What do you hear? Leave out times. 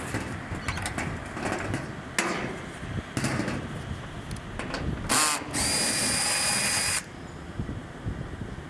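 Cordless drill-driver backing out and driving a roof screw through a mounting bracket into corrugated metal roof sheeting.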